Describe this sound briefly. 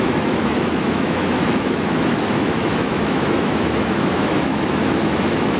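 A DB class 120 electric locomotive's cooling blowers running as a loud, steady rush as the train starts its departure.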